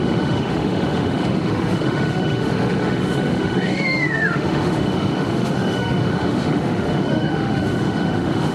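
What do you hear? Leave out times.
Cabin noise inside a Boeing 737-800 on approach.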